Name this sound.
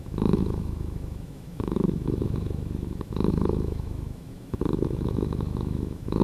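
cat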